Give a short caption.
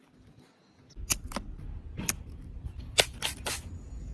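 Handling noise from a tyre-repair kit: a few sharp, irregular clicks and taps as the tools and a red-capped bottle are picked up and set down, over a low rumble.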